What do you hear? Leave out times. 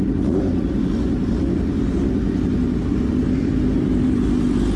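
Sport bike engine running under the rider.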